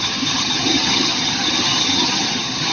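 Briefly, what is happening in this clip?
Horizontal band sawmill running steadily as its blade cuts through a teak log fed on the rail carriage. A constant high whine sits over the machine's drone.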